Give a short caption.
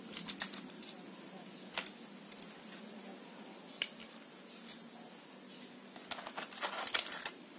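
Metal kitchen tongs clicking and clinking against a ceramic plate as fried cakes are lifted onto it. Scattered sharp clinks come throughout.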